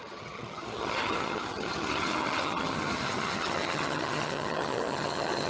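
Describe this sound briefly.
Airbus A320-family twin-jet airliner on final approach.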